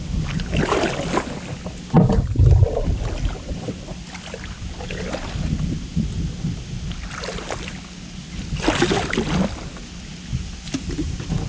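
A canoe being worked through a shallow, mud- and weed-choked stretch of river: scrapes and scuffs of the paddle and hull, with one sharp knock and a low thud about one and a half seconds in.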